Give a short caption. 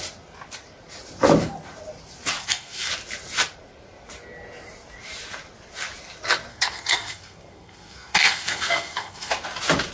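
Scattered handling noises: short clicks, knocks and rustles at irregular times.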